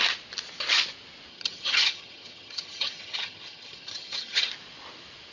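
Paper pages being leafed through: a series of soft rustles, about one a second.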